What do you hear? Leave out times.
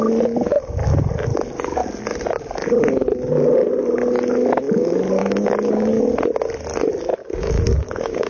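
Underwater ambience picked up by a camera on a reef: a dense crackle of short clicks over a low droning tone that wavers and rises in pitch a few times.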